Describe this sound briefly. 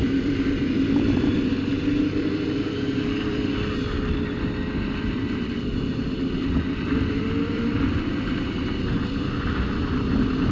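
Motorcycle engine running under way at road speed.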